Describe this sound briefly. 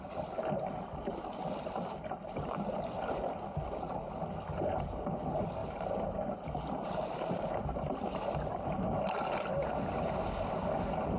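Water rushing and splashing along the hull of a Stealth 475 fishing ski being paddled at speed through choppy sea, with frequent short irregular splashes over a steady rush.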